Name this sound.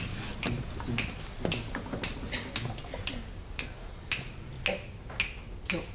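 finger snapping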